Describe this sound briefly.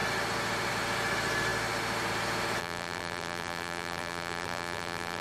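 Deutz DX 4.50 tractor's air-cooled diesel engine running steadily at low revs, with a faint high whine coming and going.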